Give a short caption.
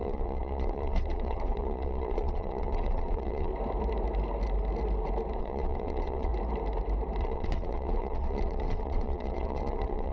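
Wind buffeting and road vibration picked up by a handlebar-mounted camera on a moving road bike.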